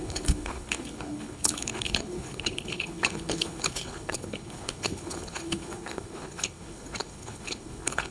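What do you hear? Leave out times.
Close-miked chewing of fried breaded mozzarella sticks: a steady run of small wet clicks and crunches.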